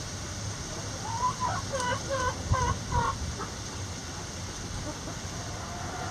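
Chickens clucking: a quick run of about six short clucks about one and a half seconds in.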